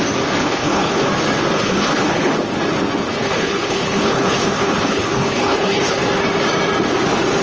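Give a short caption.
Steel rebar hot-rolling mill running, with red-hot bar passing through the roll stands. It makes a loud, steady mechanical din with a constant hum, and scattered metallic clicks and knocks on top.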